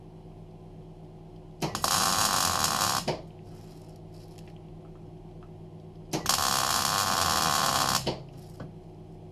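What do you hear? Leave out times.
MIG welder tack-welding steel angle-iron pieces into a brake drum puller.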